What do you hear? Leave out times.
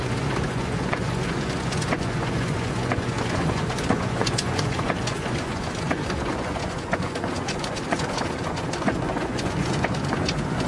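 Heavy rain falling on a car's roof and windscreen, heard from inside the cabin as many small ticks over a steady hiss, with the car's engine humming low and steady underneath.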